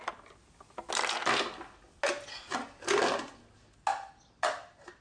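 A run of knocks, scrapes and clatters from kitchen handling: a wooden drawer pulled open, then a plastic sippy cup and its lid knocked about, with two sharp clicks near the end.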